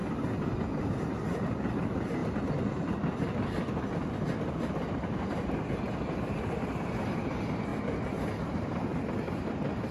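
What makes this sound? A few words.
train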